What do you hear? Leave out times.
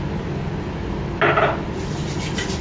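Plastic skincare bottles and caps handled at a bathroom counter.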